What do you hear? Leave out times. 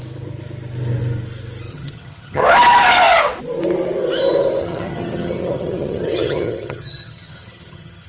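An elephant calling.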